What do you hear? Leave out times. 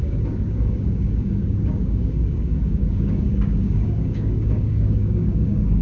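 Steady low room hum and rumble with no distinct events.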